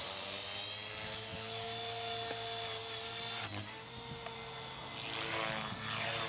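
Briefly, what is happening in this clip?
Align T-Rex 450 Pro electric RC helicopter spooling up.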